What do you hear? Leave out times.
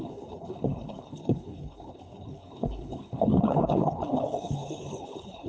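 Underwater sound of a scuba diver breathing through a regulator.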